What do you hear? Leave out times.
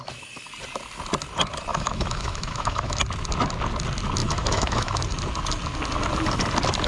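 Mountain bike riding fast over dry dirt singletrack: wind rushing over the microphone, tyres crunching on the dirt, and the bike rattling rapidly over bumps.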